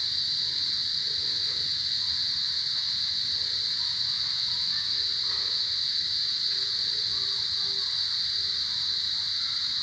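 Crickets chirring in one steady, unbroken high-pitched drone, with a brief rustle at the very start.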